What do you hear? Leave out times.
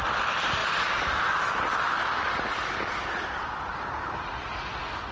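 A vehicle passing on a wet, slushy road.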